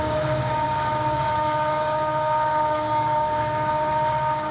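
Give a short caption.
EMD SD60 diesel-electric locomotives, turbocharged 16-cylinder engines, working hard upgrade: a steady, unbroken turbocharger howl over the low throb of the engines.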